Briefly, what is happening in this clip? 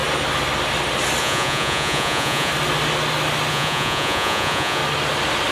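Norfolk Southern diesel freight locomotives passing under load, a steady deep engine drone over the rumble of the train.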